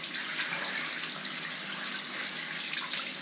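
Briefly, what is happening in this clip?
Handheld shower head spraying water over a small wet Yorkshire terrier's coat in a shower tray: a steady hiss of running water.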